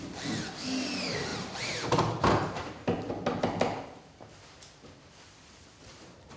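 Cordless drill-driver driving screws into the wooden frame of a roof window. The motor whine rises and falls in pitch between about a half and four seconds in, and is quieter after that.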